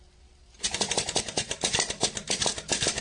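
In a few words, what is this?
hot air engine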